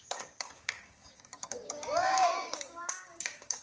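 A child's high-pitched shout about two seconds in, among scattered sharp taps and knocks.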